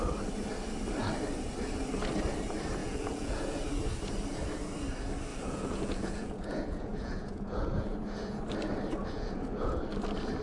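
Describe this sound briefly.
Steady rushing wind and road noise on a camera carried by a rider moving at racing speed.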